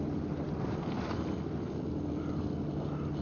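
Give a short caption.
Wind buffeting the microphone over lapping sea water, with a low steady hum underneath.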